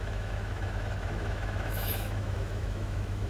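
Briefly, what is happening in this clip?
Steady low hum over even background noise.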